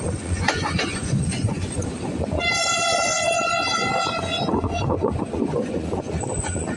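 A moving passenger train's diesel locomotive horn sounds one steady blast of about two seconds, starting a little under three seconds in, where a whistle board calls for the horn. Under it the coaches rumble and clatter along the track.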